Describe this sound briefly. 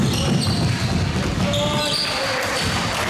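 Basketball game on a hardwood court: the ball bouncing, sneakers squeaking, and players' voices calling, echoing in a large hall.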